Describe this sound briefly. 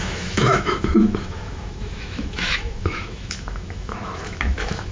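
Close-miked eating sounds.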